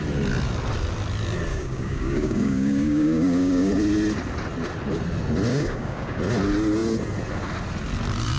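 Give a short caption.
Yamaha YZ250 motocross bike's engine revving hard and falling back again and again as the rider accelerates, shifts and rolls off around the track, with wind noise on the microphone.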